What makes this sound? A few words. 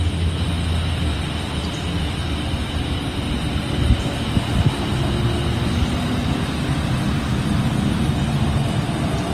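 vehicle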